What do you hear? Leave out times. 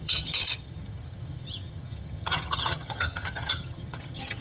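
Miniature stainless steel utensils clinking against a small steel bowl.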